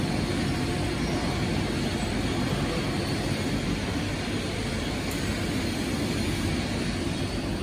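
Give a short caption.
Steady low drone of factory machinery running, with no breaks or changes in level.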